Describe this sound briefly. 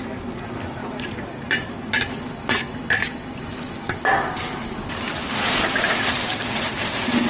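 A long-handled steel ladle knocks and scrapes a few times in a large wok of hot oil.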